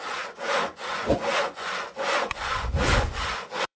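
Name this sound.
hand saw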